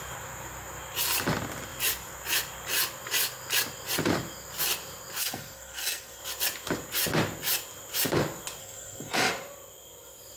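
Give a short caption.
Hard green mango being shredded with a hand shredder.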